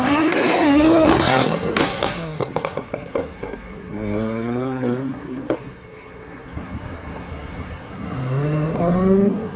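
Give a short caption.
Several sports cars accelerate away one after another, each engine revving up and dropping back at the gear changes. Sharp exhaust pops and crackles come in between the pulls.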